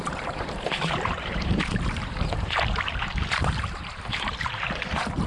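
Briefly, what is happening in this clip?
Water splashing and lapping against a kayak's bow as it is paddled along, heard close up from a camera on the front deck as a constant, irregular patter.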